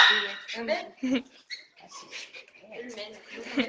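A small dog barks once, loud and sharp, right at the start.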